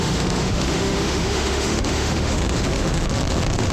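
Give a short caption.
Go-kart engine running at racing speed, loud and close on the onboard microphone, its revs rising and falling through the corners.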